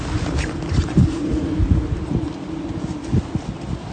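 Wind rumbling on the microphone, with a few short rustles and flaps of a military poncho being pulled over a bivy bag on the ground.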